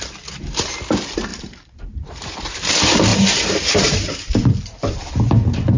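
New running shoes handled close to the microphone: rustling of the uppers and soft knocks. A louder stretch of rustling starts about two and a half seconds in.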